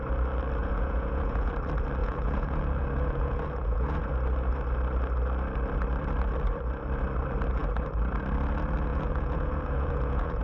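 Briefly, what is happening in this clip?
Engine of a small off-road vehicle running steadily as it drives, its pitch rising and falling with the throttle.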